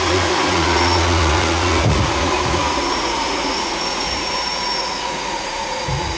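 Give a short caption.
TS-20B aircraft turbostarter (a small gas turbine) being spun on its test stand during gas-fired start attempts.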